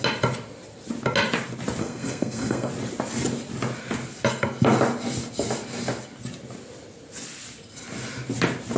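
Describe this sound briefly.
A thin wooden rolling pin (oklava) rolling out a ball of dough on a floured countertop. It makes repeated rubbing rolling strokes in uneven spurts, with light knocks of wood on the counter.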